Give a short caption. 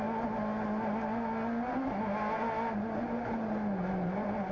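Rally car engine run hard, heard from inside the cockpit, its pitch climbing and falling as the driver works the throttle and shifts gears.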